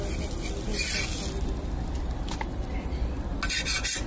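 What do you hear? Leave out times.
Several short scrapes and rasps of a metal pan and utensils being handled on a clay stove, one with a brief metallic ring, over a steady low rumble.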